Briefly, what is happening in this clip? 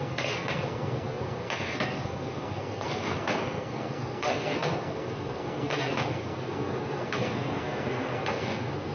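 A stirring utensil scraping and knocking against a large cooking pot as carrot halwa is mixed.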